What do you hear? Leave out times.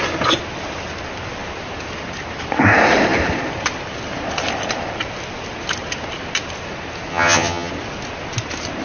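Painter's tape being peeled and unwrapped from a key.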